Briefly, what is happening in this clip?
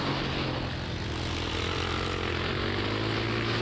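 Supermoto motorcycle engine at racing speed, revving up and dropping back again and again as the rider accelerates, shifts and brakes through the corners, heard close from the onboard camera with a rushing noise over it.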